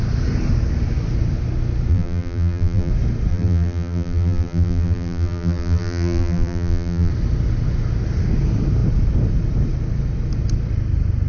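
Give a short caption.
Steady low rumble of traffic and wind while riding along a street.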